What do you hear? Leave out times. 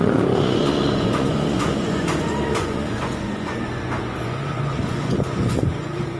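A motor vehicle's engine running close by and slowly fading away, with spoons and forks clicking on plates.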